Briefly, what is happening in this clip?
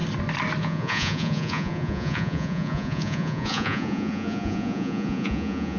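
Wet parchment paper crinkling and rustling in irregular bursts as it is pressed into a small aluminium loaf pan, over a steady low hum.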